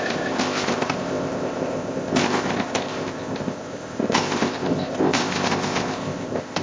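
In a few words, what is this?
fireworks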